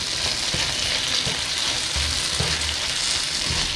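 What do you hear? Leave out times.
Sliced peppers, onion and carrot sizzling in a frying pan while a spatula stirs them: a steady hiss.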